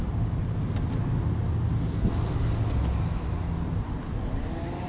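Road traffic and low wind rumble heard while riding along a street. Near the end a motor's whine rises in pitch and then holds steady.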